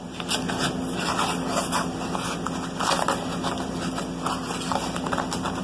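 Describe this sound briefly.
Blue painter's tape being folded over and pressed down by hand around the edges of two stacked wooden boards.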